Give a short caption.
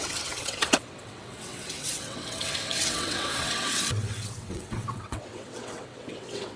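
Liquid pouring and splashing: rice milk poured into a steel pot.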